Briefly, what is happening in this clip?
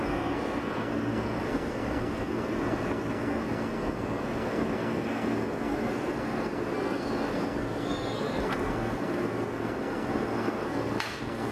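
R160 New York City Subway train running along the track.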